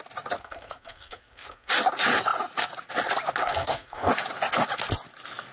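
Light clicks, scrapes and rattles of metal brake hardware being handled and fitted at a car's front brake caliper and pad bracket, with one sharp metallic click about four and a half seconds in, the loudest sound.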